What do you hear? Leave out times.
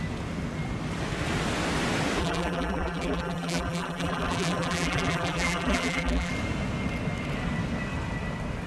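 Surf washing against a rocky seawall, with wind on the microphone, rising in two long swells.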